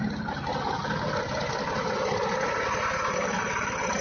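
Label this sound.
tractor engine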